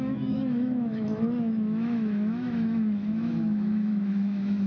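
Engines of several autocross touring cars racing, held at high revs, the pitch wavering up and down as the drivers work the throttle.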